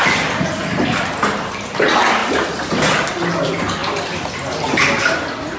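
Water splashing and lapping around a small boat moving through a flooded cave passage, in uneven splashes.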